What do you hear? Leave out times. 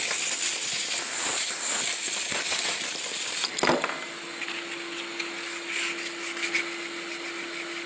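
Compressed-air blast nozzle blowing old paint off a wooden door.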